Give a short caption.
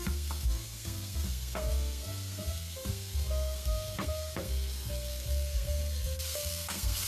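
Pork sizzling as it browns in a stainless steel pan, with tongs clicking against the metal as the pieces are turned.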